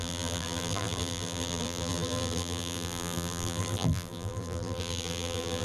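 Flap steak sizzling in hot oil in a stainless steel frying pan, over a steady low hum. About three and a half seconds in there is a knock as the steak is lifted out with tongs, the sizzle briefly drops, then the fat left in the pan sizzles on.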